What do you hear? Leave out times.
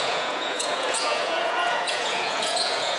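Indoor basketball game: sneakers squeaking on the hardwood court, the ball bouncing, and voices from players and spectators echoing through the gym.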